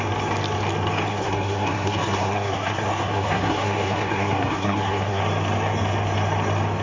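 Electric meat grinder running with a steady low motor hum while its auger grinds frozen ice cream bars and their wooden sticks.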